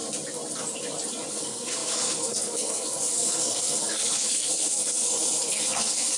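Mustard-and-flour battered chicken wings frying in a pan of hot oil: a steady sizzle, with a single sharp click about five and a half seconds in.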